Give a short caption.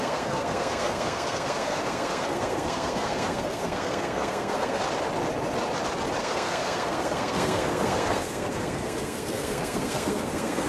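Steam train running along the track, heard from inside a coach with the window open: a steady rush of wheel and track noise.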